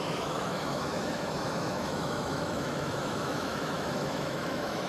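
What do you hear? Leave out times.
Handheld gas torch hissing steadily as its flame chars wood boards.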